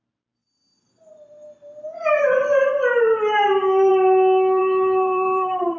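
A husky howling. After a second of silence a soft note starts, then one long howl rises briefly, slides down to a steady pitch and holds it, dropping away near the end.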